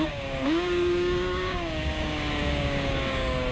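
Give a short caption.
Two-stroke sport ATV engine under way, its revs climbing in pitch and dropping back again over and over as the throttle is worked.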